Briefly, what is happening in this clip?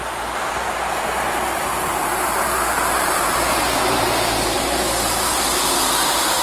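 Wind buffeting the camera microphone: a loud, steady rushing noise that swells and eases slowly.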